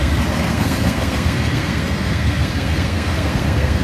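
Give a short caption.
Norfolk Southern grain train of covered hopper cars rolling past, its steel wheels rumbling and clicking on the rails.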